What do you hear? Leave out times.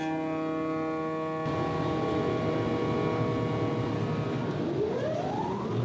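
Steady mechanical hum with several held tones.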